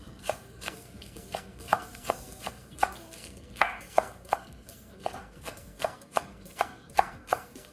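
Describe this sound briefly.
Kitchen knife chopping green onions on a wooden cutting board.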